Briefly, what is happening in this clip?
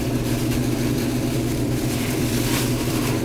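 Kitchen cooking sounds.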